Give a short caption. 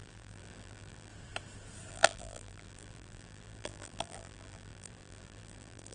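Sharp, scattered clicks and taps on a shallow plastic tub as a red-eared slider turtle feeds on pellets in it, its beak, claws and shell knocking against the plastic.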